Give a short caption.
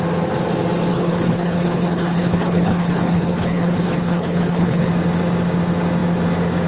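Diesel engine of a Komatsu PC450 excavator running steadily with a constant hum while it swings and loads.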